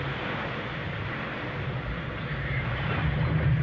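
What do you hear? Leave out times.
Fishing trawler's engine droning low and steady under rushing, splashing sea water and wind buffeting the microphone, with a few brief gull cries.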